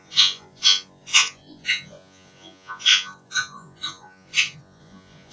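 A run of short, sharp clicks, about two a second, with a pause of about a second near the middle.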